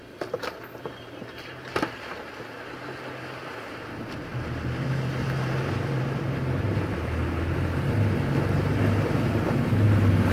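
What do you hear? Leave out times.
Toyota LandCruiser four-wheel drive fording a shallow river, its engine growing steadily louder as it approaches.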